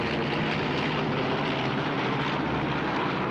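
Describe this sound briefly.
Radial piston engines of a B-17 bomber droning loudly and steadily in a low flypast.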